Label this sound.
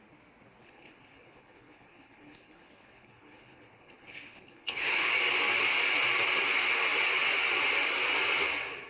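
hair dryer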